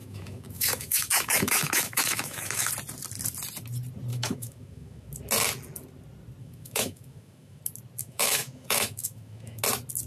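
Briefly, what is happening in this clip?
Australian $1 coins clinking as they are handled and sorted.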